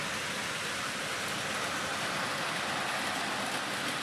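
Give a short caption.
Many battery-powered Plarail toy trains running at once on plastic track around spiral towers, their small motors whirring and wheels rattling together into a steady, even clatter.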